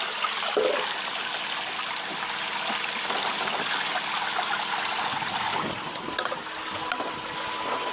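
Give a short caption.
Water splashing and rushing past the boat's hull and the trolling motor mount as the boat runs under power. A few sharp knocks come through at scattered moments.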